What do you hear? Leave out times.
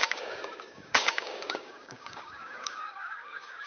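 A flock of wild geese honking loudly, many short calls overlapping.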